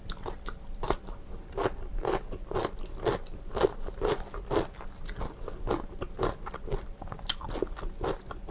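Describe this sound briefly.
Close-miked eating of spicy bibim noodles and kimchi.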